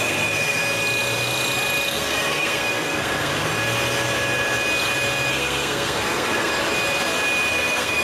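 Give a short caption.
Leaf blower running steadily, blowing rainwater off wet asphalt: a constant rushing blast with a steady whine.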